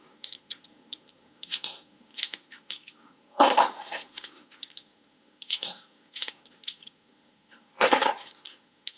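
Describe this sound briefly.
RCBS hand priming tool seating CCI 500 primers into 7.62x25mm Tokarev brass cases: a run of small metallic clicks and clinks as cases go in and out of the shell holder and the handle is squeezed.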